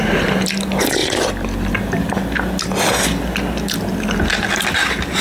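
Close-miked chewing of food, with wet mouth sounds and repeated short sharp clicks.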